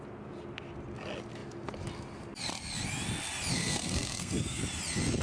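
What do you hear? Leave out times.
Cordless drill drilling holes in the roof for the solar rail mounts.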